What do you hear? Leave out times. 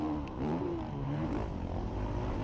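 Motocross bike engine ridden hard on a dirt track, its pitch rising and falling again and again as the throttle opens and closes through the gears, heard loud and close from a helmet-mounted camera.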